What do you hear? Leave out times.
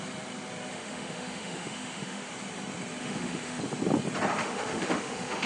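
Komatsu PC138US-8 hydraulic excavator running, its diesel engine holding a steady pitch while the machine slews and moves.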